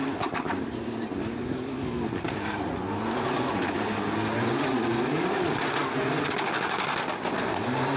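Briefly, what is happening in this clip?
Mitsubishi Lancer Evolution rally car's turbocharged four-cylinder engine revving hard on a gravel stage. Its pitch climbs and drops again and again through gear changes and lifts, and it grows louder as the car approaches, with scattered sharp cracks.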